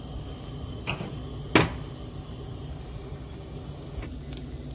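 Panch phoron spice seeds (mustard, fenugreek, fennel, cumin and coriander) frying in hot ghee: a soft, steady sizzle broken by a few sharp pops as the seeds crackle, the loudest a little under two seconds in.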